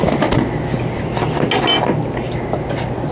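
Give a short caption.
Scattered light clicks and knocks from plastic bottles, a box and a plastic tub being handled on a tabletop.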